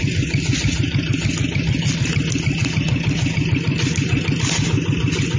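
Small engine running steadily, with a rapid, even low pulsing that stays unchanged throughout.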